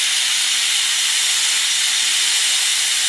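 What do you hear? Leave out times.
Electric high-speed dental handpiece running at about 200,000 rpm with a 330 carbide bur and water spray, cutting out the old composite filling of an upper first molar.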